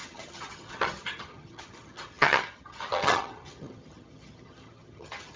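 Metal baking pans clattering and scraping as they are taken out of an oven, a string of sharp knocks with the loudest about two and a half seconds in.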